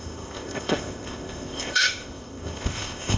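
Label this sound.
spoon, microphone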